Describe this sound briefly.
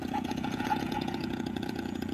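Gasoline engine of a large-scale RC aerobatic plane, a GP76 turning a 24x9 propeller, running at low throttle through landing and taxi.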